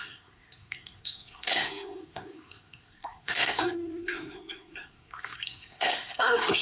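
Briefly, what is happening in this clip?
Plastic clothes pegs being lifted out of a glass bowl of water and dropped into a plastic tub: a series of separate sharp clatters and knocks with some water splashing.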